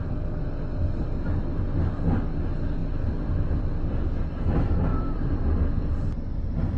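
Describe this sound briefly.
Bombardier Flexity 2 tram running along its track, heard from inside the car.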